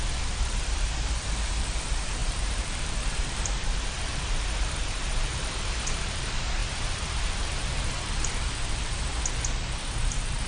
Utena, Lithuania, at abandoned fountain
soundscape at abandoned fountain
8 July 2018, ~18:00